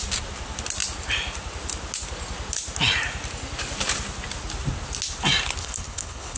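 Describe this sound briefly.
Dry sticks snapping sharply by hand, about ten snaps at irregular intervals, with brief rustling of twigs and dry leaves between them as the wood is laid for a fire.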